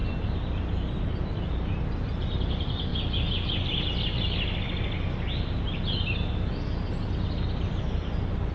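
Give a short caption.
Forest ambience.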